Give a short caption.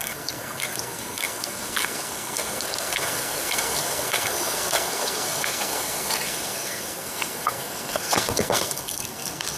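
The pointed bit of a Ruike LD43 multitool being twisted into a wooden board.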